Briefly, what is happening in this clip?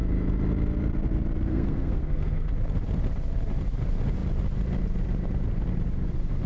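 Motorcycle engine running steadily while cruising along a road, with an even rush of wind noise.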